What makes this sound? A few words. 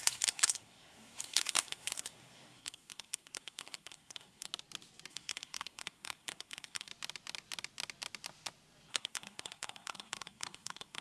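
fingernail tapping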